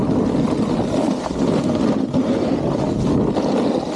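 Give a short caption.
Snowboard sliding and carving on groomed snow, a steady rush and scrape from the board's base and edges, mixed with wind on the microphone.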